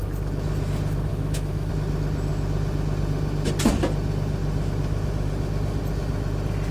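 Tool truck's engine idling steadily, a low even hum. A single sharp knock about three and a half seconds in.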